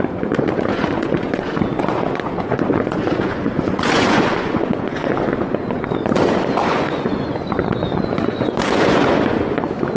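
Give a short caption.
Fireworks going off: a dense run of bangs and crackles.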